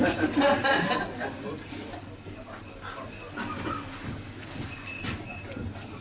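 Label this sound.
voices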